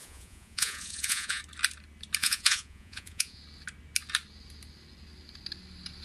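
A run of sharp clicks and clatters as small hard toys, a die-cast toy car among them, are handled and set down on a hard floor. The clicks are densest from about a half to four seconds in, then thin out to fainter scattered ticks.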